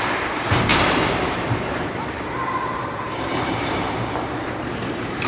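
Ice rink game sounds: a steady echoing din of voices, with a loud thud about a second in and a few lighter knocks of sticks and puck.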